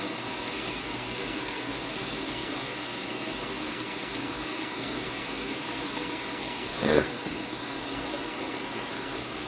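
Steady hiss and sizzle of a high-frequency solid-state Tesla coil's plasma flame, running at about 4.5 MHz and 250 W.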